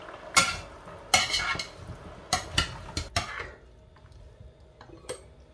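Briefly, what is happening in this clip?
Cooking utensils clinking and scraping against a nonstick pan and a glass bowl as cooked vegetables are stirred and spooned out, in irregular sharp knocks.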